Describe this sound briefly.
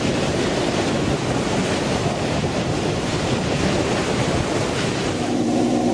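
Wind buffeting the microphone over the rush of sea water along a moving boat's hull.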